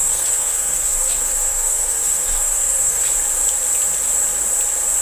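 A steady high-pitched chirring drone with a few faint, soft clicks, the sound of a cat chewing a freeze-dried green-lipped mussel treat.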